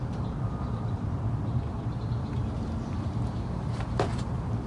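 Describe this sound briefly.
Small wood-pellet fire burning in a tin stove.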